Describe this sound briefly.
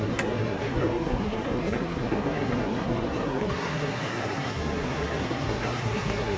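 Inside a tractor cab: the engine runs steadily while the towed steel land roller rumbles over the worked soil.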